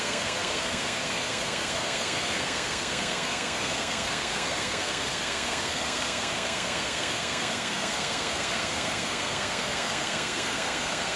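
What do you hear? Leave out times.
Heavy monsoon rain pouring steadily onto standing floodwater, a dense, even hiss of splashing drops.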